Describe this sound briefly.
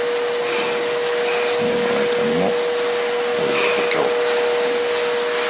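Soft, intermittent rubbing of a hand-held wooden fork, over a steady machine-like hum with two steady tones.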